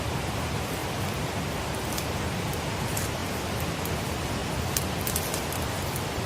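Small wood campfire crackling faintly: scattered sharp little pops, clustered about five seconds in, over a steady faint hiss.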